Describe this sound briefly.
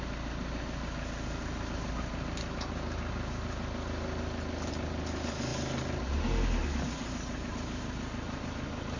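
Dodge Neon's four-cylinder engine running at low speed as the car crawls along deep ruts on a dirt trail.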